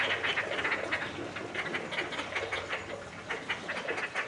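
Inca terns calling nonstop, a fast chattering run of short, sharp notes, several a second, loudest in the first second.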